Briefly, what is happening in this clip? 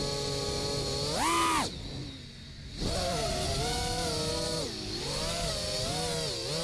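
FPV quadcopter's 2207 brushless motors and propellers whining, the pitch rising and falling with the throttle.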